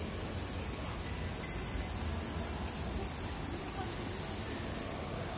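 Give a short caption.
Steady urban ambience: a continuous low rumble with a high hiss over it, and no single distinct event.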